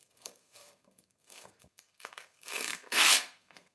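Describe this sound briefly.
Gloved hands rubbing a prepreg carbon fibre sheet down into a mold, with faint rustling.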